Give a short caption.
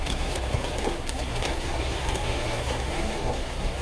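Heavy storm rain hitting the roof and windscreen of a Citroën Jumper van's cab, a dense patter of hits over the van's steady low engine and road drone.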